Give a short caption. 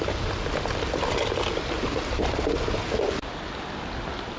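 Rain falling steadily.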